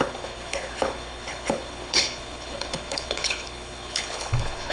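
Scissors snipping through plastic zip ties: a few sharp clicks, the loudest about two seconds in. A brief dull thump near the end.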